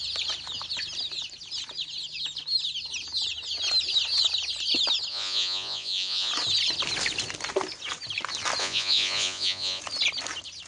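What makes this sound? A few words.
chickens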